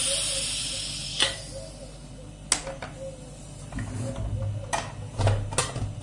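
Stovetop pressure cooker venting steam through its lifted valve with a loud hiss that fades out over about two seconds as the pressure drops. This is followed by a series of sharp metallic clicks and knocks as the lid is handled, turned and unlocked.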